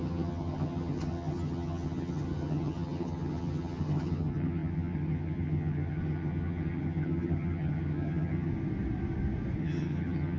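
Cabin noise inside a Boeing 777 rolling on the ground after landing: a steady low rumble from the engines and the wheels on the pavement. The higher hiss above the rumble thins out from about three and a half seconds in until near the end.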